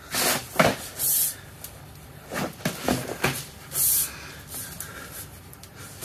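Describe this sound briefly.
Black sheet-steel stovepipe being pressed and worked round by hand on a paper-covered floor.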